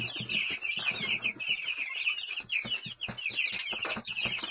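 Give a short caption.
A brood of young chicks peeping all together, a dense, unbroken chorus of short high chirps, with scattered small clicks.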